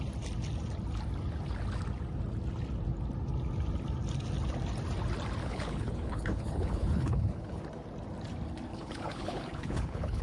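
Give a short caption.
Wind buffeting the microphone and water washing against shoreline rocks, a dense continuous rush with a faint steady hum beneath it.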